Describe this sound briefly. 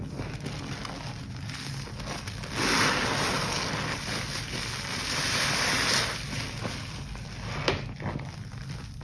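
A large porous sponge soaked in a foamy Comet cleanser slurry, squeezed and kneaded by gloved hands.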